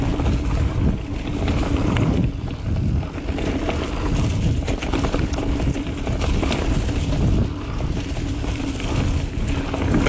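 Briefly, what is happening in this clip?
Wind buffeting the microphone during a mountain bike ride, with a steady low hum under it.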